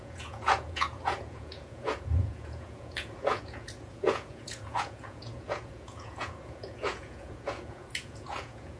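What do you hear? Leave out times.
Close-miked chewing and biting of cherry tomatoes.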